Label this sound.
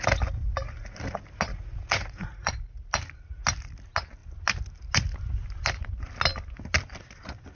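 hammer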